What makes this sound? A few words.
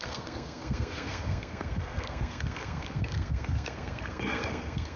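wind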